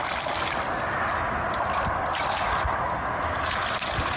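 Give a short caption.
Light splashing of a hooked bass thrashing at the water's surface as it is played in and lifted out, with a few sharp ticks over a steady background hiss.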